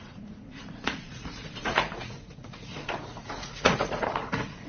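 A sheet of paper being folded and handled: a series of short, soft rustles and creases, the sharpest a little before four seconds in.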